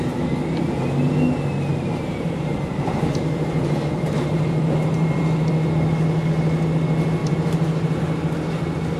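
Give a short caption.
KiHa 40 diesel railcar running along the line, heard from inside the carriage: a steady rumble of wheels on rail and the diesel engine.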